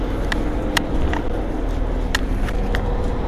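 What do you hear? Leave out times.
Mercedes-Benz Citaro G articulated bus standing with its diesel engine idling.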